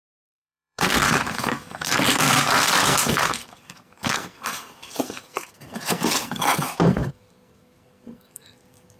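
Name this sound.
paper wrapper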